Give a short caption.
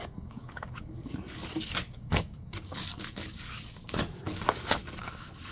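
Handling of cross-stitch kit packaging and contents: scattered small clicks and brief plastic crinkling.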